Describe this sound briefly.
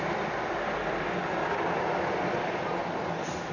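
Vintage Chevrolet pickup hot rod's engine running as it crawls along in slow street traffic, mixed with the steady noise of the surrounding traffic.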